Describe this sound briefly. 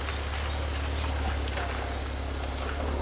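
Steady rain falling, with many fine drop ticks.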